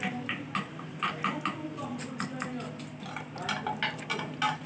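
Light, irregular clicks and taps of fingers picking food off a plate while eating by hand, about a dozen over the few seconds, with a faint low hum underneath.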